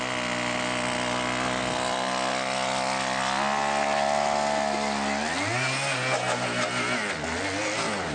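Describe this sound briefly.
Gas-powered stand-up scooter's small engine revving under throttle.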